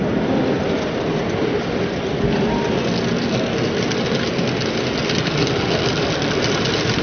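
H0-scale model freight train running on the layout track, its wheels and motor giving a steady rolling rumble, over the even background noise of an exhibition hall.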